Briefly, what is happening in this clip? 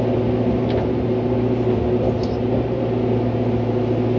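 Hydraulic excavator's diesel engine running steadily under work, a constant drone, with scattered sharp knocks and clacks through it.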